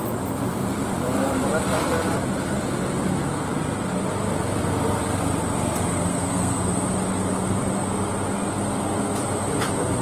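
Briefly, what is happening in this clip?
Road traffic on a steep mountain climb: vehicle engines running under load as cars, motorbikes and a light truck hauling a road roller pass, with a steady high whine throughout.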